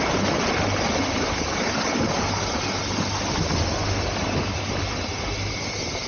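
Steady rushing of water around a river-ride raft, with a low rumble underneath.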